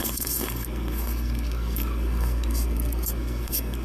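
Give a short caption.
Close-miked crunching and chewing of Takis rolled tortilla chips, picked up by an earbud microphone held at the lips.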